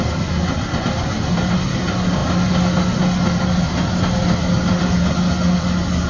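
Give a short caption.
Kubota DC-105X rice combine harvester's diesel engine running steadily with a low drone as the machine works through the crop.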